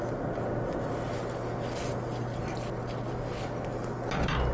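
Steady rushing noise with a low hum at a blacksmith's coal forge as the fire is worked and brought back up to heat, then a few sharp clanks of iron tools about four and a half seconds in, the loudest sounds.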